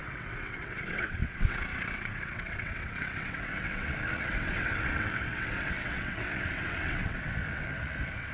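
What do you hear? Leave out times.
2009 Kawasaki KX250F's four-stroke single-cylinder motocross engine being ridden hard on a dirt track, revving up and dropping back several times as the rider works the throttle. Heard from an on-bike camera.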